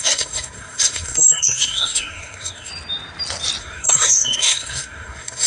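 Small songbirds chirping, with a few short high notes and sweeping calls, over steady footsteps rustling through dry oak leaf litter.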